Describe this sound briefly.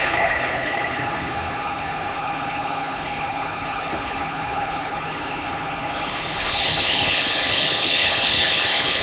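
Wood lathe running with a steady motor hum while a turning tool cuts into a small bowl.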